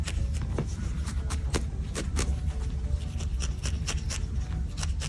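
Felting needle jabbing repeatedly into a small ball of core wool held in the fingers: faint, irregular crunchy ticks a few times a second, over a low steady room hum.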